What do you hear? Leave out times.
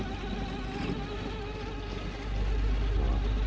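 Electric motors and gear trains of radio-controlled scale rock crawlers whining steadily as they creep up a muddy bank.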